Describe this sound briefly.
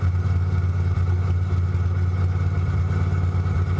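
1973 Dodge Dart Sport drag car's engine heard from inside the cabin.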